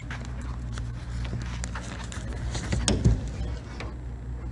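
Plastic wrapping crinkling and rustling as a wrapped aluminium-framed skylight is handled and tilted up off its box, with one sharp knock about three seconds in.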